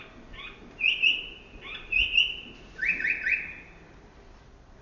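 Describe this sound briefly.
Recorded birdsong chirps looping.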